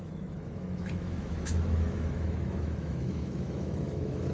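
Steady low motor-like hum that grows gradually louder, with three short sharp clicks near the start.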